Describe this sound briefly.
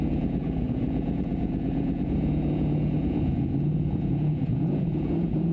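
A Formula Offroad car's engine, heard from inside the cockpit, running hard at high revs with the pitch rising and falling under the throttle.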